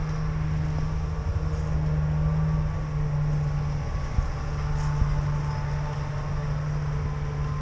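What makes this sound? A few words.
forwarder engine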